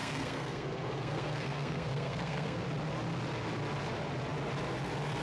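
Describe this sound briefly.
A pack of big-block V8 dirt Modified race cars running at speed around the track: a loud, steady engine drone without a break.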